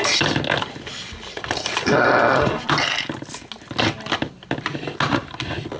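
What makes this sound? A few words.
toy dinosaur roar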